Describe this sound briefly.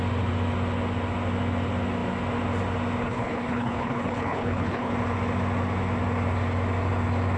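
A steady low mechanical hum with a constant low tone and a faint hiss over it.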